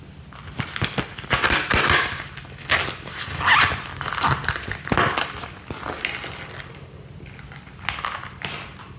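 Zippered pencil case with a clear plastic front being handled: crinkling and rustling, the zip opened and the contents rummaged through, with sharp clicks about one and a half and five seconds in. A shorter, quieter rustle comes near the end.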